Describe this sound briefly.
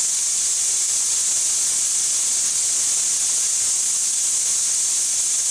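Chicken pieces sizzling in a frying pan.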